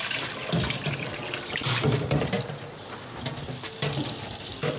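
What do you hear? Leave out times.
Kitchen tap running into a stainless-steel sink, with a few knocks and clanks of metal cookware.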